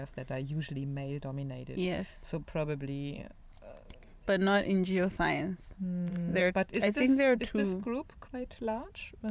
in the grounds of Tusimpe Mission, Binga - i am a black woman geo-scientist..
Binga, Zimbabwe, 31 July 2016